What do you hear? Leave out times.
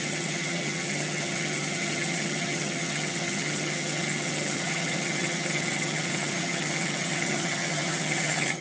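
Lelit Elizabeth and Sage Dual Boiler espresso machines dispensing hot water into glasses: a steady pump hum with a hiss of water and steam.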